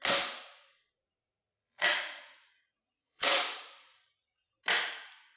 Sound effects > Objects / House appliances
Light Switch Flicking On and Off
A fairly clunky industrial light switch being flicked on and off. Perhaps someone has just woken up, or has just entered a dusty storage room, or maybe someone flicks the lights on and off to annoy a sibling. It's completely up to you! Enjoy! Recorded on Zoom H6 and Rode Audio Technica Shotgun Mic.
click, electrical, flip, industrial, light, lights, lightswitch, switch, switching